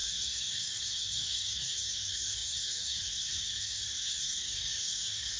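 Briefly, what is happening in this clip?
Dense chorus of insects.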